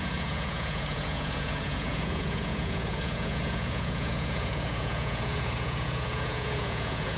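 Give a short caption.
2005 New Holland LS190.B skid steer loader's diesel engine running steadily as the machine drives along, its pitch dipping and recovering a few times.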